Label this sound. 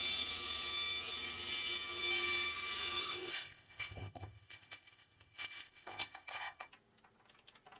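bandsaw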